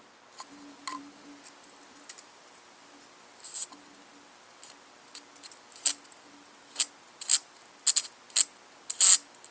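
Lug nuts being fitted to an ATV wheel with a cordless Ryobi tool: sharp metallic clicks and short rattles. They are sparse at first and come thick and fast over the last few seconds.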